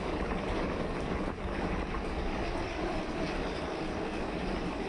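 Riding noise from a mountain bike in motion: wind buffeting the camera microphone and the tyres rolling, a loud steady rumble with light rattling clicks.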